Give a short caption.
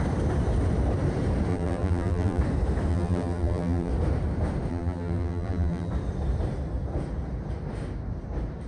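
Bombardier R62A subway train pulling into the station.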